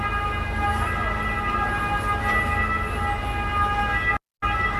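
Vaporetto water bus's engine running steadily under way: a low rumble with a whine of several steady high tones over it. The sound cuts out completely for a fraction of a second near the end.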